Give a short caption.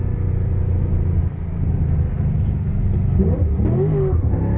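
V8 engine of a modified Holden VE Commodore SS, driven hard and heard from inside the car. The engine note climbs in pitch several times as the car accelerates, with short lifts of the throttle between.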